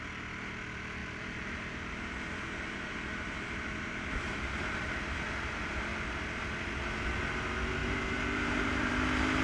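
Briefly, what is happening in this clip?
Ducati 916's V-twin engine under way.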